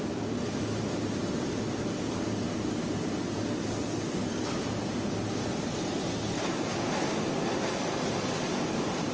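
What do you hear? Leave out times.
Steady, loud machinery noise of a hot rolling mill, with powered roller tables and mill stands running as red-hot steel bars are carried along them.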